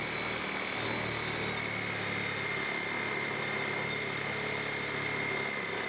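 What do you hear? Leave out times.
Reciprocating saw with a Lenox diamond-grit blade cutting through a concrete block. It runs steadily: a gritty noise with a high whine over it.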